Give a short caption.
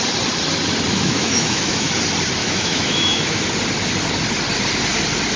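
Steady hiss of traffic driving through a flooded street, tyres pushing and spraying water.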